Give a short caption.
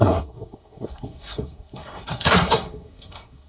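Scattered knocks and handling clatter in a small kitchen.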